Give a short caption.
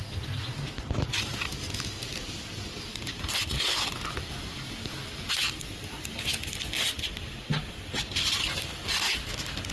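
Polystyrene foam being pressed, rubbed and broken into a small dish: scattered short crackling and tearing sounds at irregular intervals.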